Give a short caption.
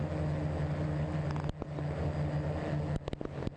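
Hexacopter's electric motors and propellers humming loudly in flight, a steady many-toned drone whose pitch steps down and up a few times as the throttle changes.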